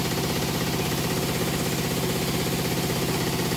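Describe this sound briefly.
Plywood veneer peeling machine running with a loud, steady, even mechanical hum that does not change or stop.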